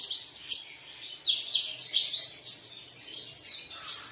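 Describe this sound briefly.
Sunbirds singing: rapid, high-pitched twittering and trilling notes, almost unbroken, with a couple of brief pauses.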